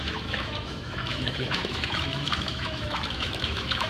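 Pool water splashing and lapping in many small, quick splashes as a West Highland White Terrier paddles through it.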